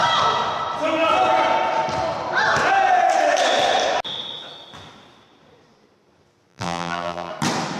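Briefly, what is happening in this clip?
Volleyball rally in a reverberant gym: players' voices calling out.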